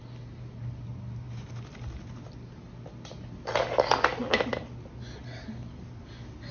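Loud scuffling and rustling close to the microphone for about a second, about three seconds in, as the puppy's fur brushes against the phone, over a steady low hum.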